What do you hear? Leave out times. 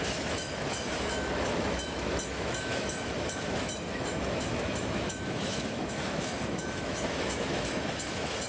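Freight train of covered hopper wagons rolling steadily past at close range, wheels clattering over the rails. A thin high whistle from the running gear comes and goes on top.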